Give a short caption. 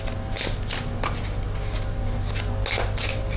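A deck of tarot cards being shuffled by hand: soft card rustling with a handful of sharp, irregular card snaps, over a faint steady hum.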